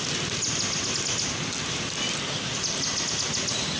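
Outdoor background noise with two runs of short, high chirps, several a second, one about half a second in and one nearly three seconds in, over a steady low rumble.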